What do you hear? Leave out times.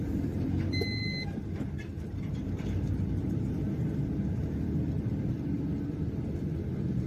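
Goods truck's engine and road noise while driving.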